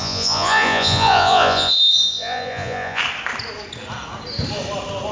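Indoor basketball game: a ball bouncing on the hardwood court, sneakers squeaking in short high chirps, and players shouting, all echoing in a large sports hall.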